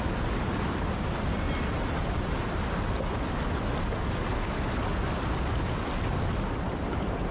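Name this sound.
noise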